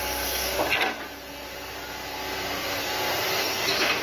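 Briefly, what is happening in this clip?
Hitachi Zaxis 110MF excavator's diesel engine running under hydraulic load while it digs and lifts mud from a ditch, with scattered clanks from the bucket and boom.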